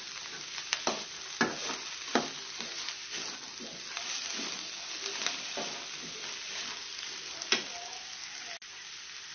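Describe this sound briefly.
Sessile joyweed (ponnanganni keerai) greens sizzling in a stainless steel pan while a steel spoon stirs them, scraping and clicking against the pan.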